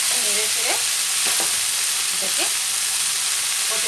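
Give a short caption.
Washed, chopped red spinach (lal shak) sizzling in hot mustard oil in a kadai, a steady loud frying hiss that starts the moment the wet leaves hit the oil.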